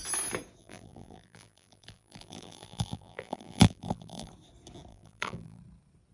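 Scattered rustling and small clicks, with a brief scuffle just after the start and one sharp click about three and a half seconds in.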